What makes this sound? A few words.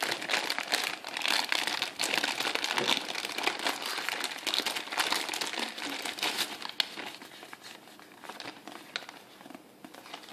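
plastic bag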